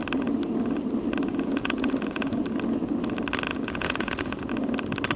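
Road and wind noise picked up by a camera mounted on a moving bicycle, a steady rumbling rush with dense, irregular rattling clicks throughout as the bike rolls over the pavement.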